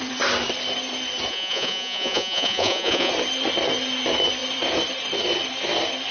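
Electric hand mixer running steadily, its beaters whisking brownie batter in a stainless steel bowl, with uneven knocks and scrapes of the beaters against the bowl.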